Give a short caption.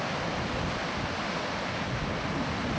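Surf breaking on a sandy beach, a steady wash of waves, with wind buffeting the microphone.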